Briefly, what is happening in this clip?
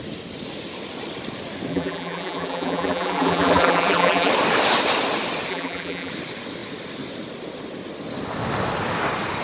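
Small sea waves breaking and washing up a sandy beach.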